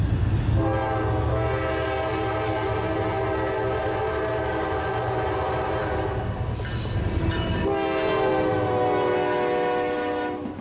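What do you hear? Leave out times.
A GE Dash 9-40CW diesel locomotive's air horn sounds for a grade crossing in four blasts.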